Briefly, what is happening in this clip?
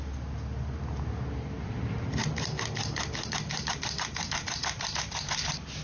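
Stainless steel hand-held flour sifter being worked rapidly.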